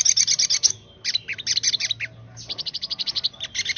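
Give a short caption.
A sunbird (sogon) singing.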